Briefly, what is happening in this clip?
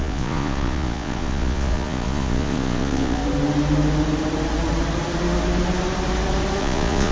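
Inside a 2016 Nova Bus LFSe battery-electric bus, the TM4 electric drive's whine climbs slowly in pitch as the bus gathers speed, over a steady low road rumble.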